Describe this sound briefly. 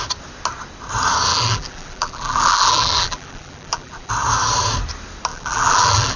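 High-carbon steel knife blade being honed by hand on a sharpening stone, the steel scraping along the stone.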